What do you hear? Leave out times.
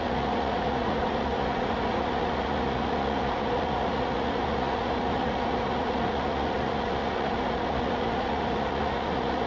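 Steady mechanical hum: a constant droning tone with a few higher overtones over an even, fan-like rushing noise, unchanging throughout.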